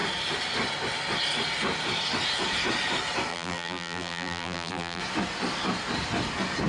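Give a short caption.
GWR Modified Hall 4-6-0 steam locomotive No. 6990 working a passenger train past, with rhythmic exhaust beats and wheels clattering over the rail joints, the noise building as it nears.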